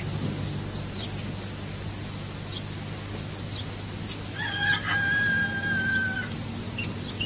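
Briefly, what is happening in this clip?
Birds calling faintly.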